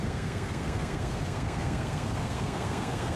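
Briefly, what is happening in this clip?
Ocean surf breaking on the beach, a steady rushing noise, with wind buffeting the microphone.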